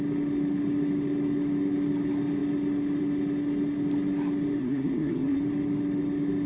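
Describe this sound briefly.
Air fryer fan running with a steady low hum, while a knife slicing conch meat gives a few light taps on a wooden cutting board.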